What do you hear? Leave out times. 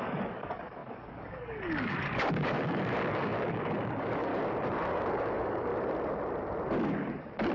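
Artillery barrage: about ten heavy blasts one after another, each with a long rumbling decay.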